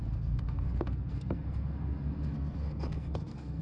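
Plastic air filter box cover being pressed and worked down into place over the filter, giving several light plastic clicks and knocks over a steady low rumble; the cover is being awkward to seat.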